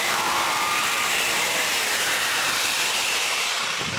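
Electric hand planer running and cutting along the edge of a plywood panel, shaving a taper so the board butts up to its neighbour; the steady, loud cutting noise dies away near the end as the planer comes off the wood and runs down.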